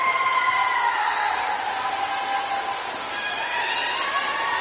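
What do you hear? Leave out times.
Crowd at an indoor pool cheering on swimmers in a race: many overlapping long, high-pitched yells that rise and fall in pitch, echoing in the pool hall.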